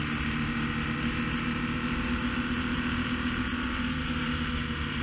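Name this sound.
motorcycle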